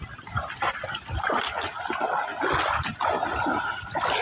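Splashing footsteps of people wading through shallow, shin-deep water, coming as irregular splashes every second or so.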